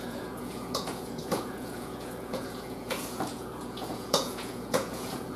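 Metal spoon stirring a thick chicken and mascarpone mixture in a copper mixing bowl, with soft scrapes and light irregular clinks against the bowl about once a second.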